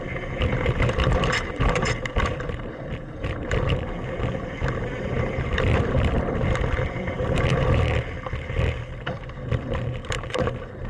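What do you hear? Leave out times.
Mountain bike ridden fast along a dirt forest trail, heard from a mounted camera: a continuous rough rumble of wind and tyres on the trail, with frequent sharp rattles and knocks as the bike goes over bumps.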